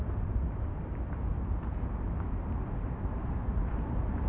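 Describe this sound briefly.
Steady low rumble of outdoor city-street ambience, with a few faint clicks over it.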